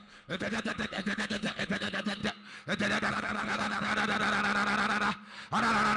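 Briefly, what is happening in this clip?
A man's voice through a microphone and PA making a loud, rapid vocal trill held on one steady pitch, not words.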